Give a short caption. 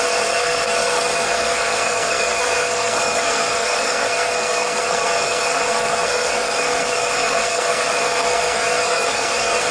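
Small motorised oil-suction pump running steadily, drawing engine oil up a tube from the sump.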